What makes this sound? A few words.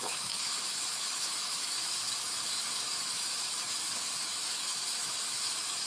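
water tap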